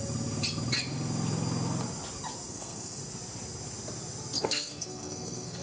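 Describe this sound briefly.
Steady high-pitched drone of insects.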